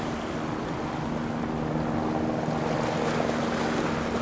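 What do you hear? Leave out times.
Outboard motors of center-console boats running as they pass through choppy water, a steady low engine hum under the rush and splash of waves, with wind on the microphone.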